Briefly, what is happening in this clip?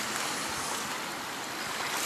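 Flowing river water rushing steadily around a drift boat.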